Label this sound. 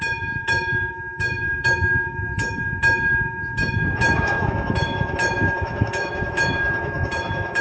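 crossing bell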